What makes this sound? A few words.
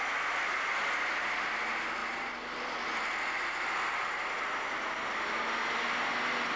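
fire engine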